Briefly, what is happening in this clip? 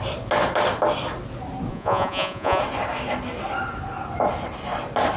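Chalk writing on a small blackboard: a run of short, faint taps and scrapes as the chalk strokes are written.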